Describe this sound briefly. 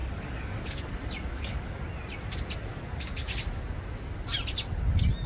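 Garden birds chirping and calling with short high notes.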